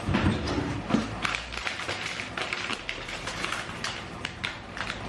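Plastic packet crinkling and rustling in the hands as it is opened, a dense run of crackles throughout.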